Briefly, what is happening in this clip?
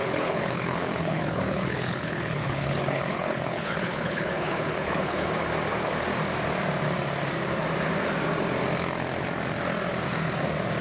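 Several quarter midget race cars with Briggs & Stratton Animal single-cylinder engines racing together, making a steady, overlapping engine drone.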